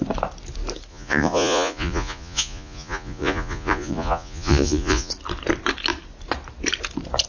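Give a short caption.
Close-up eating of raw sea cucumber innards.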